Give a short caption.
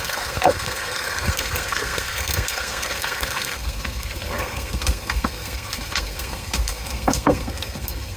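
Water running.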